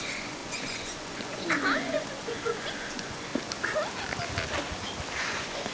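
A litter of young puppies whimpering with short, high squeaks, mixed with a person's soft voice cooing at them.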